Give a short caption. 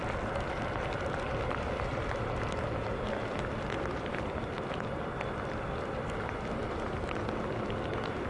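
Steady airport rumble in the rain, with a faint hum and scattered ticks of raindrops.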